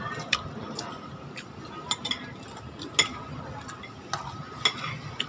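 Metal spoons and forks clinking and scraping against ceramic plates while eating rice, a scatter of sharp, irregular clicks.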